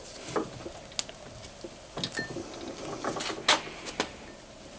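A thin sheet-metal crankbait diving lip being bent in a steel bench vise with pliers and by hand: a handful of light, irregular metal clicks and scrapes.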